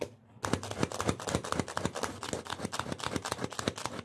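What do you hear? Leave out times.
Manual hand chopper being worked, its blades spinning and clattering through tomato and onion pieces in the plastic bowl.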